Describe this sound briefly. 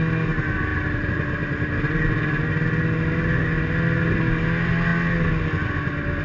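Snowmobile engine running while riding a trail, its pitch rising and falling with the throttle.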